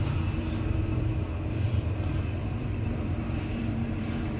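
CSX intermodal freight train's double-stacked container cars rolling steadily past, a low even rumble heard from inside a car.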